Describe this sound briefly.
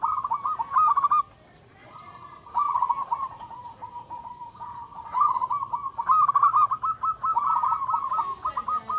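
Zebra dove (perkutut) cooing.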